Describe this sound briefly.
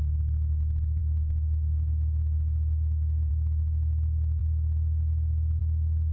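Motor scooter engine running as it is ridden, a steady low drone.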